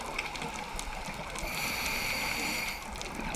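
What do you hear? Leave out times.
Scuba diver breathing through a regulator underwater.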